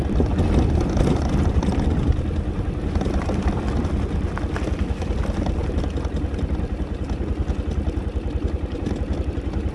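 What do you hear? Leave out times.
Italika V200 motorcycle engine running steadily, with a strong low rumble beneath it.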